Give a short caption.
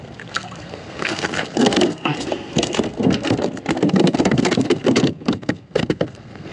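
Water splashing.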